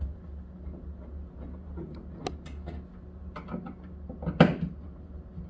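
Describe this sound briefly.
Scattered knocks and clicks of plastic parts being handled inside an open refrigerator's fresh-food compartment.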